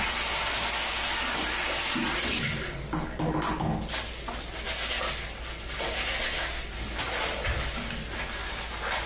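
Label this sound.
sink tap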